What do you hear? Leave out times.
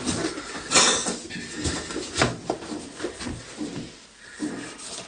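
A large kitchen knife cutting raw meat on the bone against a wooden board: irregular knocks of the blade on the wood.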